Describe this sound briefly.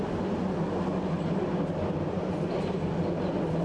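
Tram running on its rails, heard from on board.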